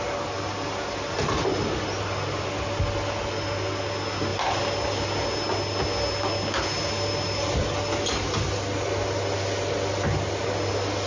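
Canister vacuum cleaner running with a steady hum, with several sharp knocks over it as it is worked across the floor; the loudest knock comes about four and a half seconds in.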